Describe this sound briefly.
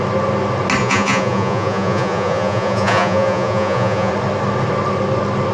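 A lidded pot of chicken and mushroom sauté simmering, with a steady mechanical hum throughout.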